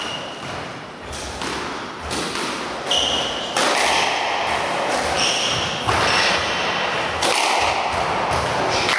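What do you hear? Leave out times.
Squash rallies: the ball smacking off rackets and the court walls in quick irregular knocks, with short high squeaks of players' shoes on the wooden court floor.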